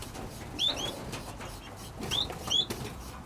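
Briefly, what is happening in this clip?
Small aviary birds, finches and parrots, chirping: short rising high chirps, often in pairs.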